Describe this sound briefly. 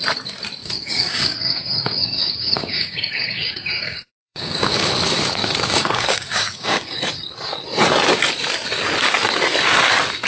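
Insects chirring steadily on one high pitch, with rustling and crackling of dry leaves and twigs as hands work through the leaf litter.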